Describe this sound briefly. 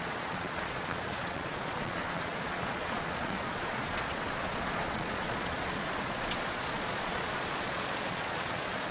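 Rain falling steadily, an even hiss with no letup, with a few brief louder spatters.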